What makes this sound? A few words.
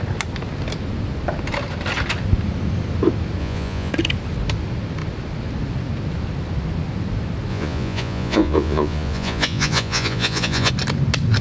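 pepper mill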